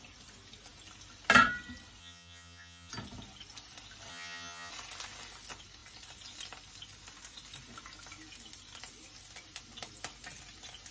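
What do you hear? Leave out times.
Kitchen handling sounds with water running.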